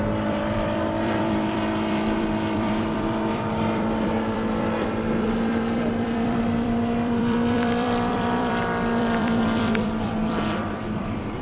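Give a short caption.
Propeller engines of radio-controlled scale warbird models in flight.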